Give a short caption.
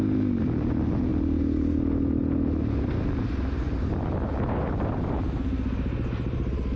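Dirt bike engine running under way.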